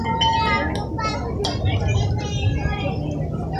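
Background chatter of several voices talking and calling at once, none of them close, over a steady low rumble.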